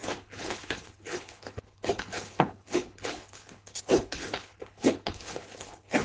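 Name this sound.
slime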